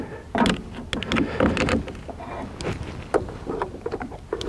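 Jump starter's spring-loaded battery clamps clicking and knocking as they are clipped onto a truck's battery terminals, with the rattle of the cables being handled. Irregular sharp clicks, thickest about half a second in and between one and two seconds in.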